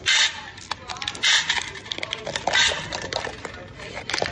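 Sharp plastic clicks and rattles from jelly beans being handled and pushed into their places in the game's packaging: three louder ones a little over a second apart, with light ticks between.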